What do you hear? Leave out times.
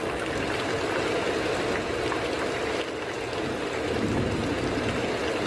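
Heavy rain falling steadily on a roof: a dense, even hiss with scattered sharper ticks of drops striking close by.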